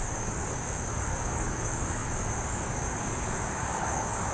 Soundscapes > Urban
AMBSea-Summer Grassland Boardwalk Park, crickets, distant traffic, 5AM QCF Gulf Shores Alabama Zoom H3VR
Sawgrass estuary leading into Lake Shelby, Gulf Shores, Alabama, 5AM. Boardwalk above the water, crickets, frogs, distant early morning traffic.
swamp, traffic, crickets, field-recording, morning, sawgrass, estuary